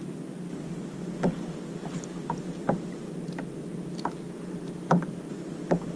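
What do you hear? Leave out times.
Small water movements against a plastic kayak hull under a steady muffled drone, with scattered sharp clicks and taps at irregular intervals.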